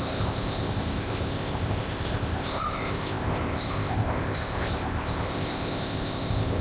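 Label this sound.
traffic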